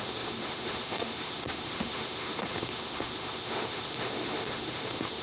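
Kitten pawing and batting at a string on a bedspread close to the microphone: about seven irregular soft taps over a steady faint hiss, the sharpest a little over a second in.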